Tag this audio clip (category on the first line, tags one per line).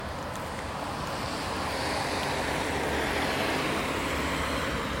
Soundscapes > Urban
car
tampere
vehicle